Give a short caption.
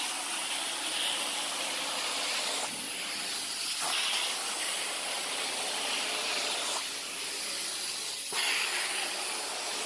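Carpet-cleaning extraction wand drawn across wet carpet, its suction and spray giving a steady hiss.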